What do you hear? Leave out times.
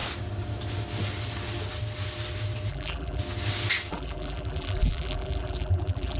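Household handling noises in a kitchen over a steady low hum.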